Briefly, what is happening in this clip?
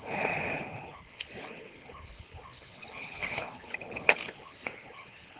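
Steady high-pitched drone of crickets and other insects, with scattered rustling and a few brief knocks.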